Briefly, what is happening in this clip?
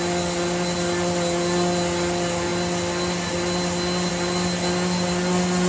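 Random orbital sander running steadily as it sands the flat panels of an old wooden door, with a constant motor hum and a high, even hiss from the paper on the wood.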